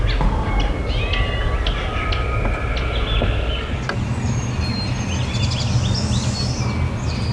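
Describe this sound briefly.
Wild songbirds chirping and calling, many short high calls over a steady outdoor background.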